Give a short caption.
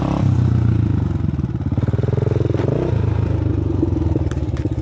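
Honda 400EX quad's single-cylinder four-stroke engine revving up and down under changing throttle.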